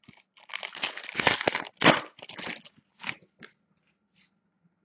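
Foil trading-card pack wrapper being torn open and crinkled: a dense run of crackling for about a second, the loudest rip near the middle, then a few shorter crinkles as the wrapper is pulled off the cards.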